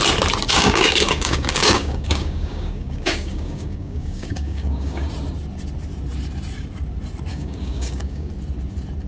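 Paper sticker packet being torn open, its wrapper crackling and tearing in quick bursts for about two and a half seconds, followed by a single light tap about three seconds in.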